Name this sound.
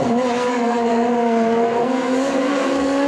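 rally car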